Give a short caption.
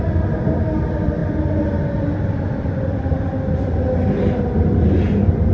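SkyTrain car running on its guideway with a low steady rumble and the whine of its linear induction motors.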